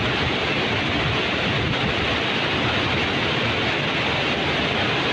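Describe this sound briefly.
Steady rushing background noise with a low rumble and no speech.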